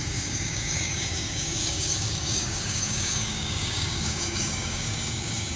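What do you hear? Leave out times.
Road and engine noise inside a car's cabin as it drives slowly along: a steady low rumble with a hiss above it.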